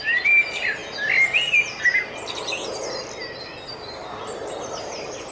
Badegasse, Bad Berka, Deutschland - Beneath the Park Floor
*Stereophony AB (length 365mm)
Varied bird vocalizations, drones of cars and aircraft.
Recording and monitoring gear: Zoom F4 Field Recorder, RODE M5 MP, AKG K 240 MkII / DT 1990 PRO.
Landkreis Weimarer Land, Thüringen, Deutschland, 9 May